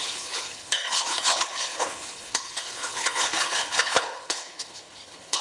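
A spatula stirring and scraping thick onion-and-spice masala around a large aluminium pot with repeated strokes, over a steady sizzle. The masala is being fried down (bhuna) with a little mutton stock. The stirring eases off about four and a half seconds in, and two sharp clacks come just before the end.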